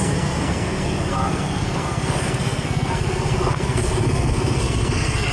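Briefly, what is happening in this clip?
Motor scooters passing close by on a city street over steady traffic noise.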